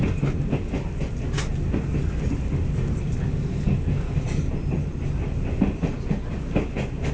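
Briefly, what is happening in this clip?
Interior running noise of a TRA Tze-Chiang EMU1000 electric express train: a steady low rumble of wheels on rails, with irregular clicks and knocks as the wheels cross rail joints.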